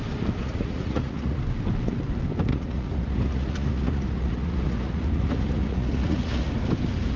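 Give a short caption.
Inside a car driving on wet roads.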